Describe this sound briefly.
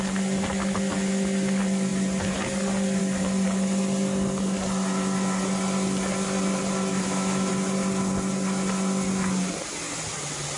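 Outboard motor on a boat at full throttle from a standing start, with wind and water rushing over the microphone.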